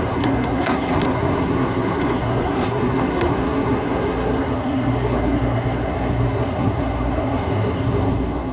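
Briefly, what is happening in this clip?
Steady hum of a Harvest Right home freeze dryer running, with a few sharp clicks.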